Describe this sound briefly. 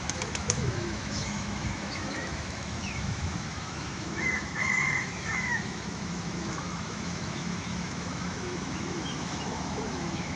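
Feral pigeons cooing.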